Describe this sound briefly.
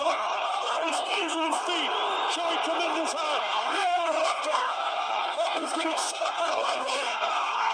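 Large arena crowd yelling and cheering without a break, many voices shouting over one another, with scattered short sharp impacts.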